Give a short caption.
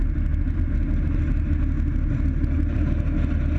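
Small experimental plane's piston engine and propeller running steadily at low taxi power, heard from inside the closed cockpit as a loud, even drone.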